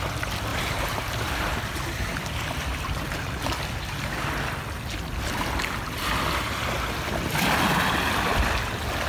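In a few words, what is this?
waves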